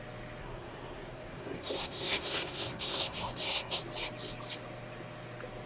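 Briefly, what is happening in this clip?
A cloth rubbing over a waxed painted surface, wiping back dark wax.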